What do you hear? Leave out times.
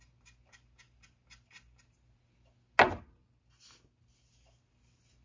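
Billiard balls clacking on a pool table.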